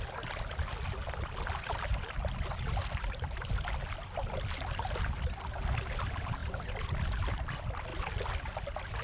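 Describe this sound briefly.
Water rushing and splashing along a kayak's hull as it is paddled, with paddle strokes dipping in, over a steady low rumble of wind on the microphone.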